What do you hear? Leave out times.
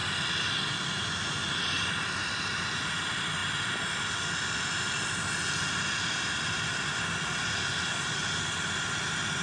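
Jet engine noise across an airport apron.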